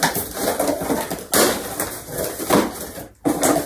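Cardboard box being opened by hand: flaps and tape crackling and rustling in irregular bursts, with a sharp crack about one and a half seconds in and smaller ones later.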